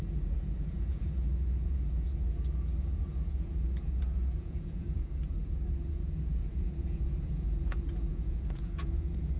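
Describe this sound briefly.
Cabin noise of an Airbus A320 taxiing after landing: a steady low rumble from the engines and the rolling airframe.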